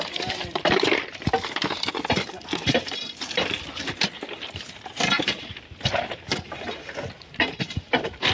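Crushed-stone railway ballast clinking and clattering in irregular sharp knocks as it is raked with a wire ballast fork and scooped into iron pans during manual ballast cleaning.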